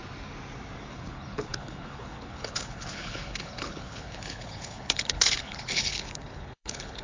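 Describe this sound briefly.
Fidget toys and a plush being set down and slid across a paper mat on a wooden deck.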